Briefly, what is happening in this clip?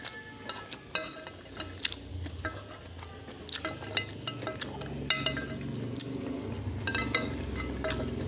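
Metal spoon and fork clinking and scraping on a ceramic plate, many sharp clinks, as the last scraps of fried noodles are gathered off a nearly empty plate.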